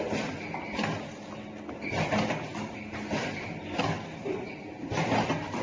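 Vertical sachet packing machine running, with a steady mechanical hum and repeated clunks from its moving parts about once a second.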